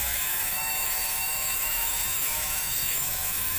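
Torras electric lint remover (fabric shaver) running steadily, a motor whine over a hiss, as it is passed over a woollen coat to shave off the pilled bobbles.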